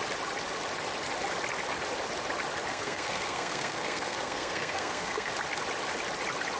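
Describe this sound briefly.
Shallow stream running steadily over rocks, with small splashes scattered through it.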